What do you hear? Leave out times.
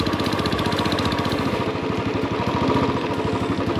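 Royal Enfield Classic 350's single-cylinder engine running with a steady, even pulsing beat.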